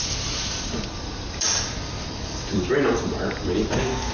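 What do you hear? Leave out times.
Scattered light knocks and clicks over a steady low hum, as from a phone being handled and moved.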